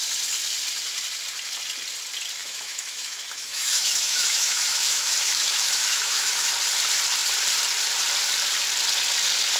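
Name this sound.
frying food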